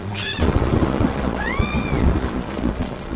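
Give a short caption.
Steady rain with a continuous low thunder rumble.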